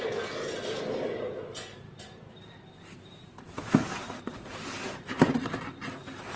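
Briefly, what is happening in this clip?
Fingers tapping on an empty cardboard drinks-carton box.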